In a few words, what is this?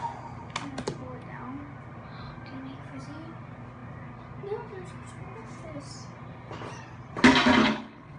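hair dryer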